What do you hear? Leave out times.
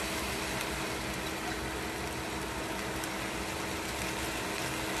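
Chicken wing pieces sizzling as they fry in a stainless steel pan.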